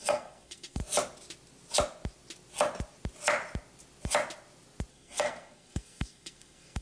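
A vegetable knife chops peeled raw sweet potato into chunks on an end-grain wooden cutting board. There are about seven sharp knocks of the blade striking the board, a little under a second apart, then lighter, quicker knocks near the end.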